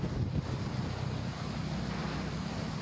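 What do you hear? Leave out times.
Wind rushing over the microphone of a moving motorcycle, with the steady low note of a Honda H'ness CB350's single-cylinder engine underneath while cruising.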